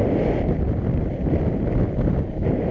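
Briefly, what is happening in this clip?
Strong wind buffeting the microphone, a loud, gusty low rumble.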